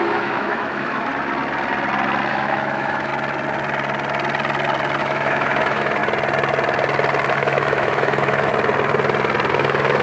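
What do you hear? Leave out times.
Helicopter flying low overhead.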